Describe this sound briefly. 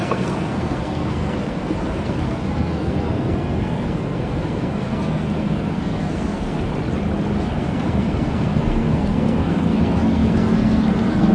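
River water running steadily.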